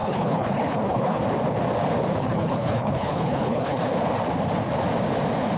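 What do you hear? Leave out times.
Motorcycle riding at highway speed, heard from the saddle: a steady, loud rush of wind and road noise that does not let up.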